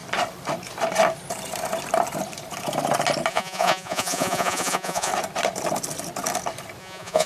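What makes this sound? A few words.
brush scrubbing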